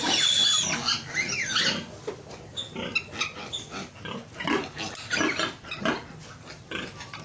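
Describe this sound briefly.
Newborn piglet squealing as it is held and handled.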